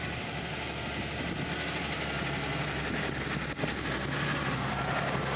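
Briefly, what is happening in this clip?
Valtra T234 Versu tractor's diesel engine running steadily under load while ploughing, growing louder as the tractor comes closer.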